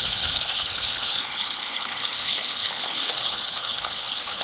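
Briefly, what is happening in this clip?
Chicken fillets sizzling in hot oil in a frying pan over a campfire: a steady hiss that holds level throughout.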